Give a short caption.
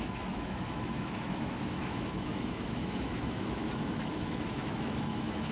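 Electric locomotive and the coaches of the Garib Rath Express passing close by on the track. The locomotive's loud running hum comes first.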